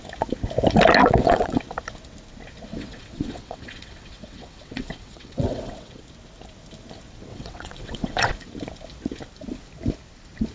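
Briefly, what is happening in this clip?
Underwater water noise heard through an action camera's housing while a spearfisher swims: irregular swishes and gurgles.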